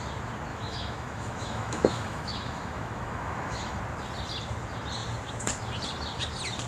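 Small birds chirping in short, repeated calls over a steady low background hum, with one sharp click about two seconds in.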